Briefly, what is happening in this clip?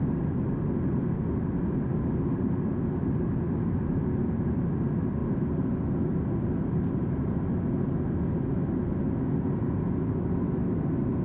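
Steady cabin roar inside a Boeing 737 MAX 8 in flight: the low rush of its CFM LEAP-1B engines and airflow over the fuselage, with a faint steady hum on top.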